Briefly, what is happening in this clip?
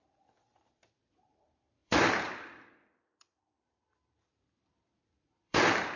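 Taurus PT-22 .22 LR pistol firing RWS R50 cartridges.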